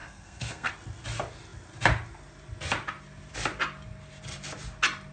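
Kitchen knife slicing an onion on a plastic chopping board: a dozen or so irregularly spaced chops, the loudest about two seconds in.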